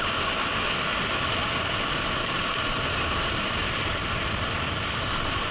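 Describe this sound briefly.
Steady rush of whitewater rapids around an inflatable raft, heard from on board.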